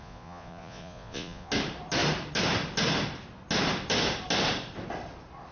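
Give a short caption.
A hammer driving nails into overhead wooden rafter framing.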